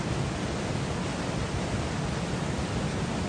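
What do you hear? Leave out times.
Large waterfall: a massive volume of water crashing and rushing close by, a steady, dense roar of white water with strong low rumble.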